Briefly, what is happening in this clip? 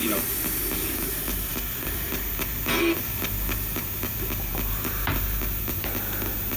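Spirit box radio sweeping down the AM band in reverse: a steady low hiss of static and hum with faint rapid ticking as it steps from station to station.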